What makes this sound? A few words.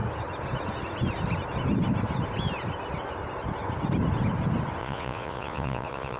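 waterbird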